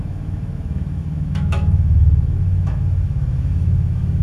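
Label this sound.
puppy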